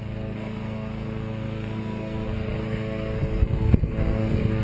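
Petrol-engined balloon inflator fan running steadily, blowing air into a hot air balloon envelope and heard from inside it. The envelope fabric flaps and rustles from about three and a half seconds in.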